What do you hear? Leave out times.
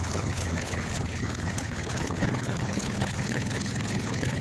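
Cruiser motorcycle engine running at a steady cruising speed, its even hum unchanging, heard under wind and road noise buffeting the microphone of a camera riding on the bike.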